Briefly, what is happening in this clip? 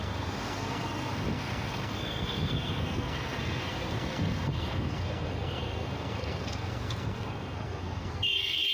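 Riding through city traffic on a motorcycle: steady engine, road and wind noise, with short vehicle horn toots from the surrounding traffic now and then.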